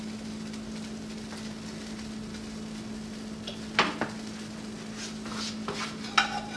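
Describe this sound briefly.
A steady low hum.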